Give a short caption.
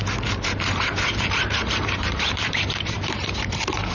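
Knife sawing through the tough leaves of a globe artichoke to cut off its top third.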